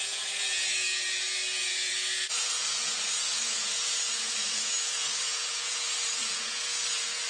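Angle grinder with a cut-off wheel cutting through steel exhaust tubing, its whine sagging slightly as it bites. About two seconds in it gives way to a grinder with a green disc working the cut pipe end at a steady pitch. The sound stops abruptly near the end.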